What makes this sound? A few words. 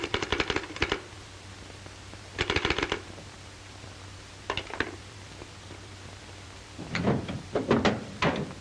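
pistol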